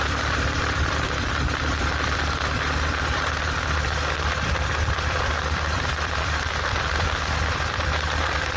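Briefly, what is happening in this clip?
Motorcycle engine running steadily while riding, with an even rush of wind and road noise.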